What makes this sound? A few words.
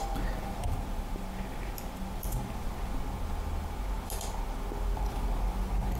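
mouse and keyboard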